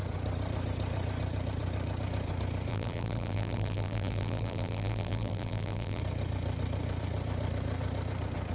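A McCormick Farmall B tractor's four-cylinder gasoline engine idling steadily, with no change in speed.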